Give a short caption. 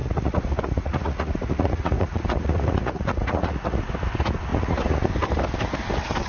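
Wind buffeting the microphone of a phone filming from inside a car at highway speed, with steady road and tyre noise underneath.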